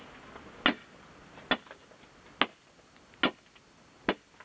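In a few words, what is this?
tool on rock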